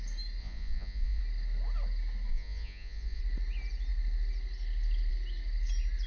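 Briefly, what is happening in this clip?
Woodland ambience.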